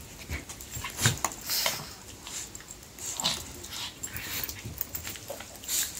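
A Jack Russell terrier and a pug play-fighting on a blanket: short, irregular breathy dog noises and scuffling in quick succession.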